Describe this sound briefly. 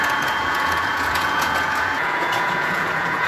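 Model train running on the layout's track.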